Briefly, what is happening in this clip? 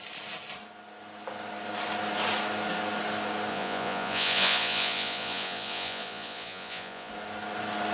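ESAB Rebel 215ic welder's cooling fan running with a steady hum.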